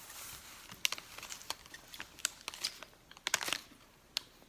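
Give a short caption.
Soft crunching and crinkling of crispy Golden Grahams S'mores Treats cereal bars being bitten and chewed in their wrappers: scattered small crackles.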